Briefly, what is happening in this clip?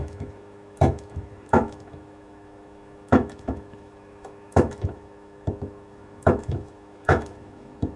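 Battery spot welder firing through two handheld probes, welding nickel strip onto 18650 cell terminals.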